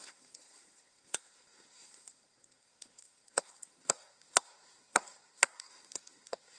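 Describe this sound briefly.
Axe chopping at a length of wood held in the hand.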